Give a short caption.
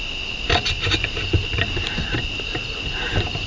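Steady chorus of night insects, a continuous high trill.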